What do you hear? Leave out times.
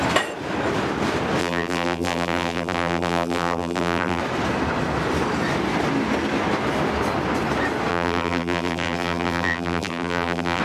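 Loaded steel slab cars of a freight train rolling past close by: a steady rumble and clatter of steel wheels over the rails, with a few sharp knocks.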